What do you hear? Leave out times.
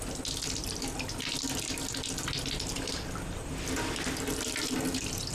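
Water running and splashing in a basin.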